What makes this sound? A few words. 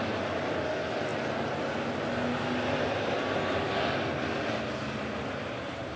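race car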